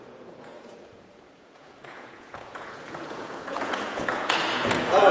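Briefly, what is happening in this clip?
Table tennis balls clicking off bats and tables.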